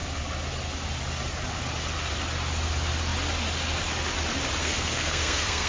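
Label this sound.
waterfall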